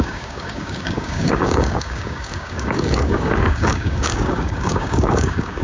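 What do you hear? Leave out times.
Wind buffeting the microphone of a camera on a moving bicycle, a low rumble that swells and fades in gusts, with scattered clicks and knocks from the bike rolling over the road.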